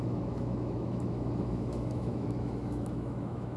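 Cabin noise inside a 500 series Shinkansen under way: a steady low rumble with a constant low hum and a few faint clicks.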